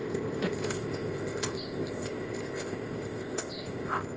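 A few faint, light clicks and taps of hands working with a dish while a chocolate ball is rolled in sprinkles, over a steady low hum.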